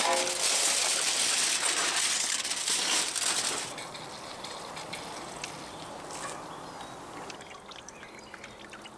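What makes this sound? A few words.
griddle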